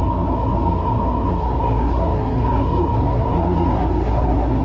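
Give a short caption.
Can-Am Outlander 800 XT ATV's V-twin engine running at a steady cruise through an HMF Swamp XL slip-on exhaust, its pitch rising a little and settling back.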